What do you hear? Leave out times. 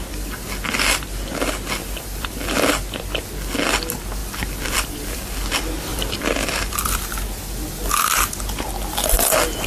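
A person biting into and chewing raw cucumber.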